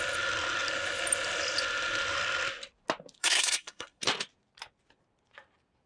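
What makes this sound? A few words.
drill press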